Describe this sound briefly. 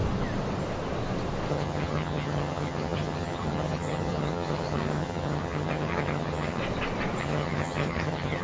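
Lakeside ambience with birds calling.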